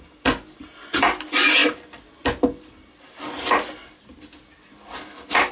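Chef's knife paring the skin off a kohlrabi, in about six short cutting strokes at uneven intervals.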